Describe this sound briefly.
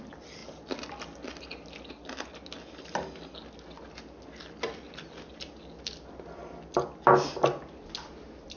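Close-up eating sounds of two people eating spicy instant ramen noodles: several loud slurps of noodles, with chewing and small clicks of chopsticks and spoons against bowls in between.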